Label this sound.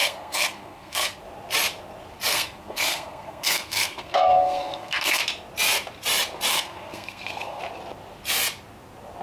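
spray can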